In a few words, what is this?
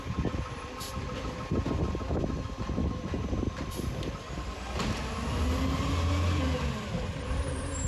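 garbage truck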